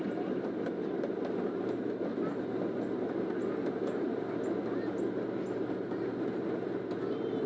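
A zoo train rolling along, heard from its open passenger car: a steady rumbling noise with scattered light ticks.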